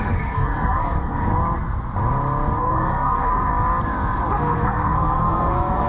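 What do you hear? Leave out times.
Honda B18B1 four-cylinder engine of a rear-mid-engine EG Civic hatch revving hard under load.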